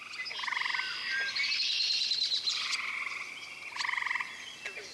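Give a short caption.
Chorus of tree frogs calling: many overlapping pulsed, trilling calls.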